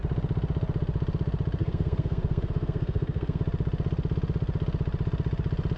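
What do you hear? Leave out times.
A small engine running steadily with an even, rapid beat.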